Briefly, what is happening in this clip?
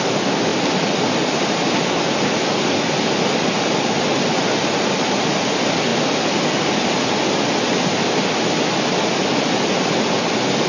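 Waterfall and rocky cascading creek rushing: a steady, even roar of falling water.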